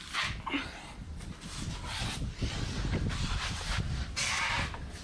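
Camera handling and body movement as a person gets down under a pickup: low rumbling and rustling, with a few short breathy puffs about a third of half a second in, near one second and about four and a half seconds in.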